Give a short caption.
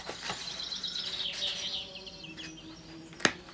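Large, thick paper pages of an oversized art book being handled and turned, with soft rustles and sharp little taps.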